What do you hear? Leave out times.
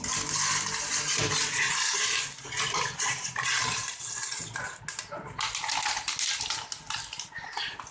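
Metal spoon stirring a stainless steel stockpot of laksa broth: the liquid swishes while the spoon clinks and scrapes against the pot, in several bouts with short pauses between them.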